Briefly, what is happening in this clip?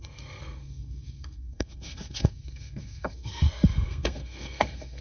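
Steel pry bar working at the old axle seal in the transaxle case: irregular metal clicks, scrapes and knocks.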